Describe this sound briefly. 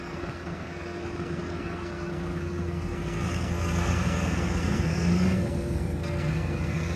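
Diesel engine of a 2006 MAN 18-250 truck idling steadily.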